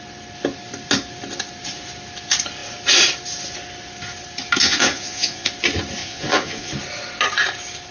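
An X-Acto hobby knife scraping and trimming a resin model-kit part, with the small resin parts clicking and tapping as they are handled and test-fitted: a string of irregular light clicks and brief scrapes, the sharpest about five seconds in.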